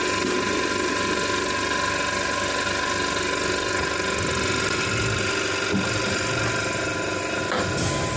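Respironics Millennium oxygen concentrator's air compressor running with the housing open: a steady mechanical hum with constant tones. A sharp knock comes about seven and a half seconds in, as the plastic cover is put back on.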